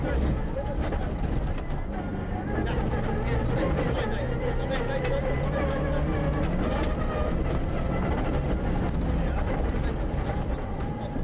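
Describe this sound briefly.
Rally car engine heard from inside the cabin, running hard on a dirt stage with revs rising and falling.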